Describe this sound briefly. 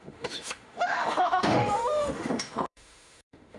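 A loud crash and clatter with a person shouting over it, cut off abruptly.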